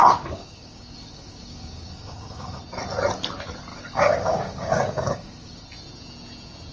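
English bulldogs, an adult and a puppy, growling and barking as they tussle over a treat: one loud short sound just after the start, then a cluster of several shorter ones from about three to five seconds in.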